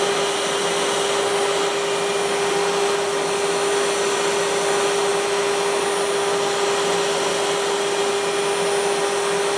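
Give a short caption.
Wood router on a DIY CNC machine spinning at speed.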